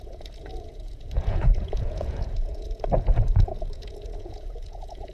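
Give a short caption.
Muffled underwater sound through a GoPro's waterproof housing: water sloshing and bubbling, with a few sharp thumps now and then.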